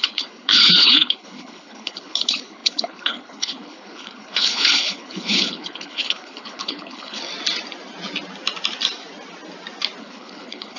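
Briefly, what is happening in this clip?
Irregular computer mouse clicks and keyboard keystrokes, fairly quiet.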